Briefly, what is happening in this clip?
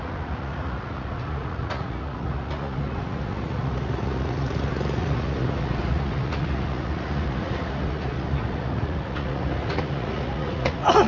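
Steady low rumble of road traffic, with a few faint clicks.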